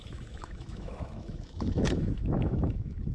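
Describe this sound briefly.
Wind buffeting the microphone, with small waves lapping and splashing at the water's edge. The sound is uneven.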